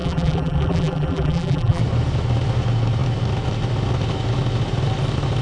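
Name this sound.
tractor engine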